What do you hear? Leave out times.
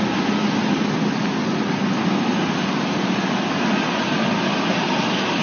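Steady hum of city traffic, an even wash of noise without any single sudden sound.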